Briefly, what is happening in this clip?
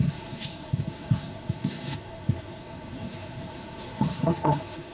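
Kitchen knife cutting small potatoes on a wooden chopping board.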